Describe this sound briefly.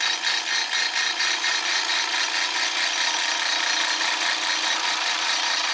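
Benchtop scroll saw switched on and cutting through a wooden board, the reciprocating blade's rapid even strokes and the motor running steadily.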